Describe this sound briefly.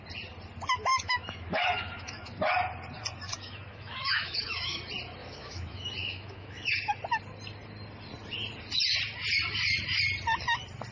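Indian ringneck parakeets calling.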